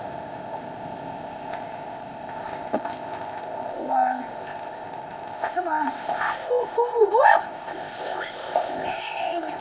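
Short wordless vocal exclamations from people in a boat while a hooked steelhead is played, several in the second half, the loudest a rising whoop near the end, over a steady high hiss.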